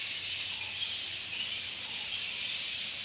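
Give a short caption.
A large roosting colony of flying foxes (fruit bats) in a tree, many bats screeching and chattering at once in a continuous shrill, hissing din.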